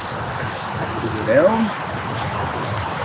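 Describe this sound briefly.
Steady rushing of wind on the microphone and tyre noise while riding a bicycle along a paved path.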